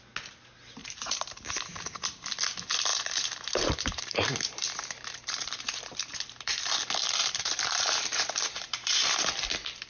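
Trading-card pack wrapper being crinkled and torn open by hand, a dense run of crackles and rustles with a single knock about three and a half seconds in; cards then slide out of the pack.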